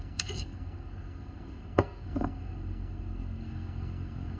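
A metal spoon clinking a few times against a china bowl and plate, a few short sharp clicks, over a steady low hum.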